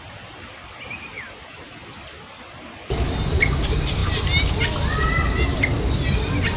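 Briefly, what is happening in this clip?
Wild birds calling at a jungle pond.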